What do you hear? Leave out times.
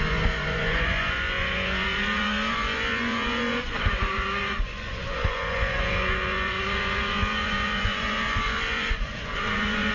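Metro 6R4 rally car's V6 engine heard from inside the cockpit at full pace. The revs climb through each gear and drop at every shift, again and again, with hard dips at the gear changes.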